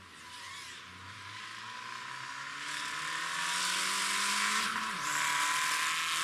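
Fiat Egea 1.4 T-Jet rally car, its turbocharged four-cylinder engine running hard, approaching and growing steadily louder, with the engine note dropping about four and a half seconds in.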